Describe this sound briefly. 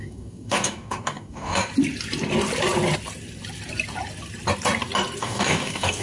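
Kitchen tap running into a stainless steel sink while dishes are washed by hand, with scattered clinks of glass and ceramic dishes being handled and set down.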